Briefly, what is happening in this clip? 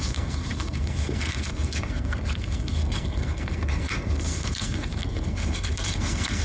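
Construction-paper strips being handled, pressed together and glued with a glue stick: soft rustling with scattered light clicks and taps.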